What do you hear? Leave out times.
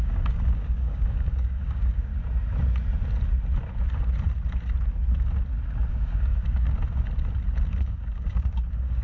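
Off-road vehicle driving slowly over a rocky trail: a steady low rumble from the vehicle, with frequent short knocks and rattles as it jolts over rocks.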